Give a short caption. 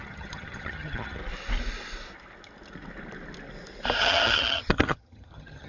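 Scuba diver breathing through a regulator underwater.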